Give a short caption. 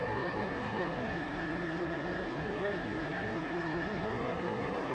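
Electric motor and propeller of a UMX Beast ultra-micro radio-control plane whining steadily in flight, heard from a camera on its tail, over a rushing wind noise.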